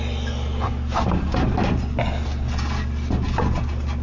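Light metal clicks and scrapes as a snowmobile secondary clutch's washer and sheave parts are handled and fitted, with a few small knocks about a second in and again near three and a half seconds, over a steady low hum.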